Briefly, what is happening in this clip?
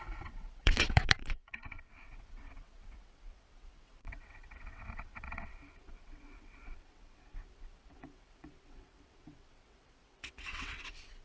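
Handling noise from a rifle-mounted camera: scraping and rubbing with a series of sharp knocks and clicks as the rifle is moved and shifted.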